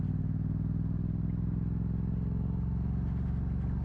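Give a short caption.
Yamaha MT-07's 689 cc parallel-twin engine with an Akrapovic exhaust, running steadily under way on a dirt road.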